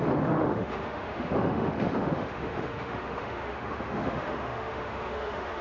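Liebherr R974C high-reach demolition excavator running steadily, its diesel engine and hydraulics droning with a faint held whine, while its demolition tool breaks concrete high on the building. Two louder spells of breaking and falling concrete come at the start and about two seconds in.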